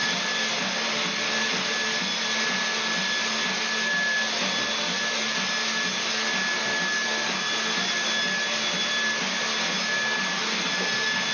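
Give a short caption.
Cordless stick vacuum cleaner running steadily, with a constant motor whine over rushing air.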